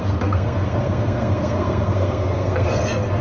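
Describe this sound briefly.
A chef's knife scraping and tapping minced garlic across a wooden cutting board and into a nonstick pan, a few short sharp scrapes over a steady low hum. The garlic makes little sizzle going in, because the pan is not very hot yet.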